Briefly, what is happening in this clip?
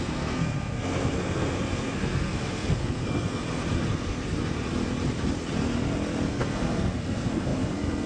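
Rally car engine running continuously under load over a steady rush of noise, its pitch shifting slightly with the throttle.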